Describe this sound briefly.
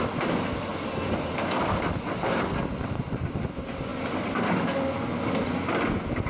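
Tracked excavator digging, its engine running steadily, with about five short scraping clanks as the bucket works the rubble.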